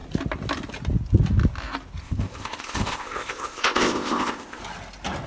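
Burnt debris being shifted by hand: scorched corrugated metal sheets and charred wood crunching and clattering, with repeated knocks. The loudest crash comes about three and a half seconds in.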